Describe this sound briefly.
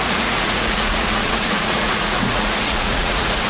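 Steady rushing of breaking waves and churning white water in rough inlet seas, with no clear engine note.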